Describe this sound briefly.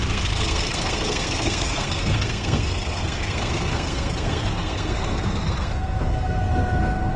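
Mine-train roller coaster running along its track, heard from aboard the car: a steady rumble and rattle of wheels and cars.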